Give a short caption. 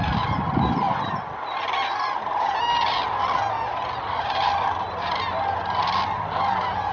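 A large flock of common cranes calling together in a dense, continuous chorus, with greylag geese honking among them.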